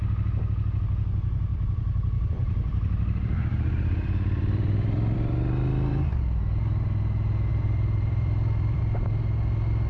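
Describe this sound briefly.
Triumph Street Twin's 900 cc parallel-twin engine and exhaust heard from the rider's seat.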